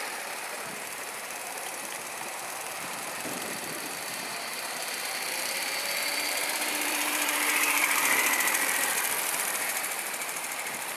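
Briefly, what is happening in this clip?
Go-kart engines running as karts lap the track, with pitch rising and falling as they accelerate and lift.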